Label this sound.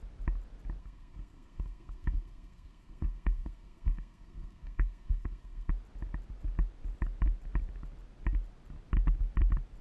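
horse hooves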